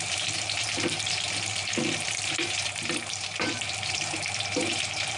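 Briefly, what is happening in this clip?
Makhana (fox nuts) sizzling and crackling steadily as they fry in hot ghee in a pan. A metal spoon stirs them, scraping the pan and knocking against it at irregular moments.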